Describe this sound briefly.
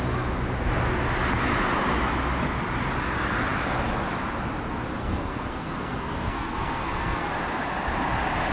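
Urban road traffic: several cars pass one after another, their tyre and engine noise swelling and fading over a steady low rumble.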